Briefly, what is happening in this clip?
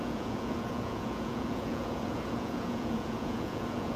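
Tokaido Shinkansen train standing at the platform, its onboard equipment giving an even, steady hum with a faint steady tone running through it.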